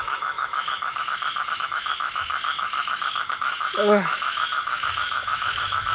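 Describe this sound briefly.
Frogs calling at night in a fast, pulsing chorus.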